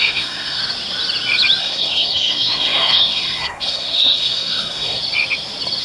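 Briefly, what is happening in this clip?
Chorus of insects and frogs.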